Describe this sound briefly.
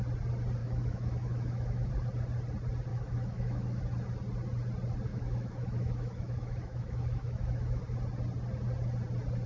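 Steady low hum with a faint hiss, unchanging throughout: room background noise.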